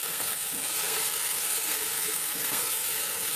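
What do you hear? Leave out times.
Ginger and garlic paste with fried onions sizzling in hot oil in a large stainless steel pot, while a metal spoon stirs and scrapes against the pot.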